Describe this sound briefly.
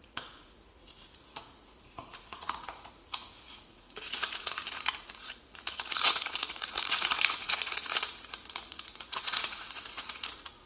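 Cardboard box and clear plastic sleeve of a phone case being opened and handled: crinkling rustles in several bouts.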